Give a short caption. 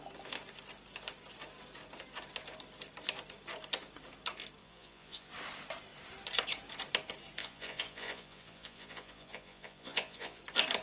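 Metal clinks and clicks of a hand bit driver working the hex bolts of a Yamaha FZS1000 Fazer's aluminium footrest plate.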